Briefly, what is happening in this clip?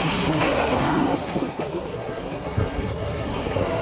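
Passenger train running along the track, heard from inside the carriage: a steady rumble of wheels on rail with clickety-clack over the rail joints.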